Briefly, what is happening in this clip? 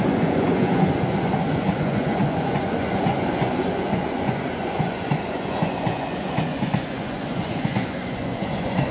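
Long freight train of car-carrier and flat wagons running through at speed, a continuous rumble with rapid wheel clicks over the rail joints and a faint high ringing from the wheels.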